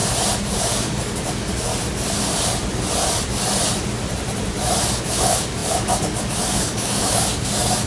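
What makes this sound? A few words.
pencil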